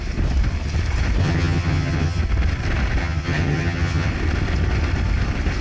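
Wind buffeting the microphone on a Weta trimaran under sail, over a steady rush of water along the hulls.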